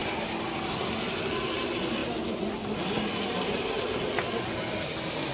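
Electric motor and gear drive of an RC crawler truck whining steadily, its pitch wavering slightly up and down with the throttle.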